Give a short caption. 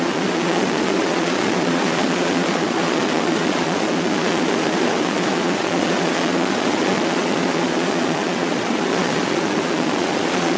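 Steady, loud rushing hum of a stalled subway train standing at the platform with its on-board equipment running. No train movement, no braking and no doors.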